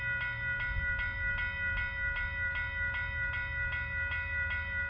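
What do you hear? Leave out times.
Diesel-hauled push-pull commuter train approaching on the track.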